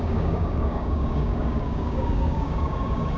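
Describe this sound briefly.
Los Angeles Metro subway train pulling into an underground station and slowing to a stop, with a steady rumble of wheels on rail.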